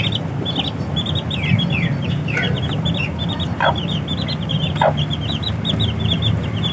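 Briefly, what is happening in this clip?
A brood of baby chicks peeping continuously: many rapid, short, high-pitched chirps overlapping, with a low steady hum underneath.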